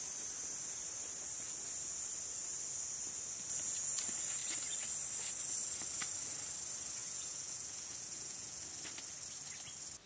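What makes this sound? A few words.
insects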